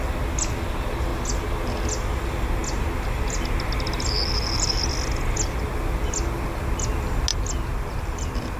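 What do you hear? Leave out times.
Low steady rumble of a taxiing Boeing 737-800's CFM56 jet engines at idle.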